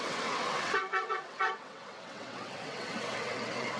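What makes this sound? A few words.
horn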